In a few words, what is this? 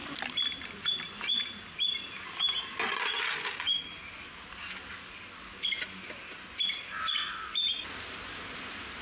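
bird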